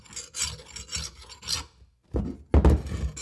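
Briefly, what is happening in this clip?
A 60 HRC hardness-test file scraped in strokes across a hardened Damascus steel knife blade, a check that the blade has hardened. A few scattered knocks follow.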